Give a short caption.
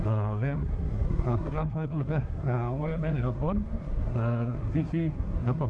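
Sport motorcycle's engine running steadily while riding, heard from the rider's position, with a person talking over it almost throughout.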